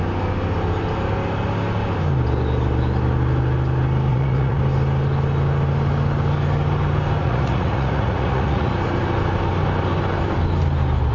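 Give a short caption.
1994 Chevy C1500's 350 TBI small-block V8 with a Flowmaster cat-back exhaust, heard from inside the cab accelerating hard at wide open throttle.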